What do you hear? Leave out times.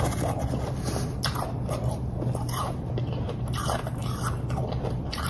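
Close-miked biting and chewing of refrozen powdery snow ice: dense, irregular crunches throughout.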